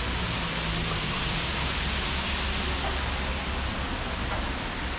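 Steady hiss of rain on a wet city street, with a low rumble of traffic underneath.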